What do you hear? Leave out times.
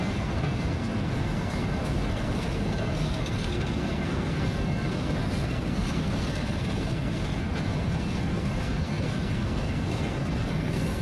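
Freight train of empty open-top hopper cars rolling past at speed: a steady loud rumble with wheels clacking over the rail joints, and a faint steady high ringing above it.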